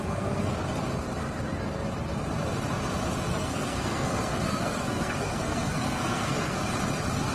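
Electric commuter train approaching slowly on a curve: a steady rumble of its running gear and wheels on the rails, slowly growing louder.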